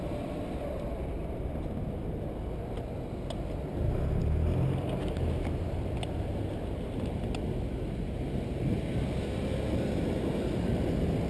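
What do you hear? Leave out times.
Wind rushing over a bicycle's handlebar-mounted microphone while riding beside car traffic.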